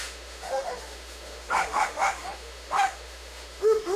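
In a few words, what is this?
dog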